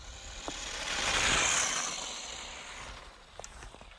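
Tamiya DF-03 electric 4WD RC buggy passing on packed snow: motor and tyre noise that swells to a peak about one and a half seconds in and fades as the buggy drives away.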